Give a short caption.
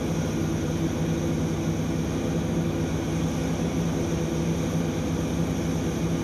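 Heavy diesel engines of a Hitachi EX3600 mining excavator and a Komatsu HD1500 haul truck running steadily. The engine note shifts in pitch a few times as the excavator works under load.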